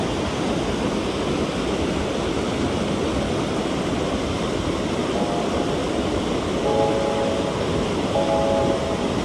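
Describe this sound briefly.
Steady rush of a rocky mountain stream, water tumbling over a small cascade.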